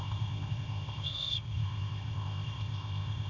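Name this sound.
owlet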